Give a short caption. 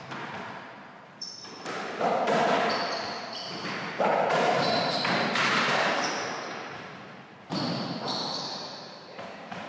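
Softraquet rally.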